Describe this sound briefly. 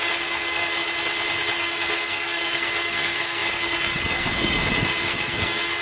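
Cordless drill running at a steady speed, its bit grinding into glass under a trickle of hose water, with a steady whine.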